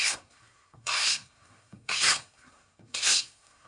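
Hand plane taking shavings off a board: four even strokes about a second apart, each a short hiss of the blade cutting, with a light tap just before each stroke.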